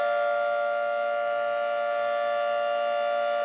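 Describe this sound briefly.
Fire station house siren, a pole-mounted horn array, sounding in its noon test.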